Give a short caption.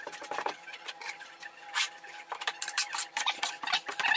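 Steel drywall taping knife scraping joint compound against a metal mud pan and spreading it on drywall: a rapid, irregular run of scrapes and sharp clicks, over a faint steady hum.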